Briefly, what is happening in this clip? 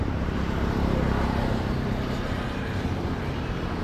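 Road traffic noise that swells and fades as vehicles go by.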